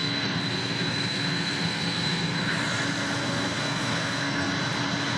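Water pump motor on a variable frequency drive running steadily, a loud even mechanical hum with a constant high-pitched whine over it.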